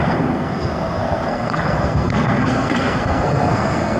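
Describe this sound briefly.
A football being kicked.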